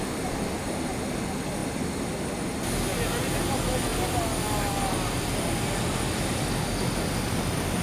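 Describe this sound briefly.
Steady low engine hum of an airport apron.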